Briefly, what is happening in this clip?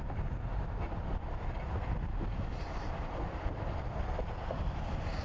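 Ford Super Duty pickup towing a loaded flatbed trailer rolls slowly past, its engine and tyres making a steady rumble, with wind buffeting the microphone.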